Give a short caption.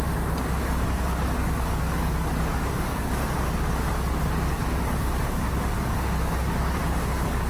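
Steady low drone of distant city traffic and engines, with a constant low hum that neither rises nor falls.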